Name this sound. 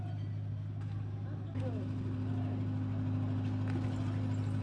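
truck engine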